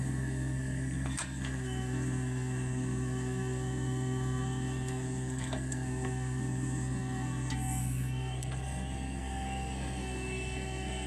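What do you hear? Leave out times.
Mini excavator's diesel engine running steadily, with a hydraulic whine that shifts in pitch as the arm works, while the bucket digs soil and knocks on stones: a dozen or so sharp clacks, most of them in the first two-thirds.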